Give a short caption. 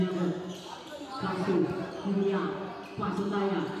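A basketball being dribbled on a hard court floor, with players' voices calling out loudly over it in several short shouts.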